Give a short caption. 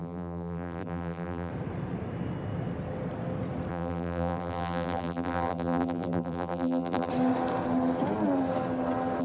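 Engines of passing work boats.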